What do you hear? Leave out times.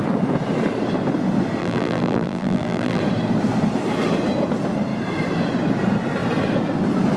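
Intermodal freight train's cars (trailers on flatcars and container well cars) rolling steadily past, a continuous rumble of wheels on rail with irregular clacks as the wheels cross the rail joints.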